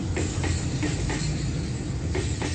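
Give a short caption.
Container freight train rolling past close by: a steady heavy rumble of wagons.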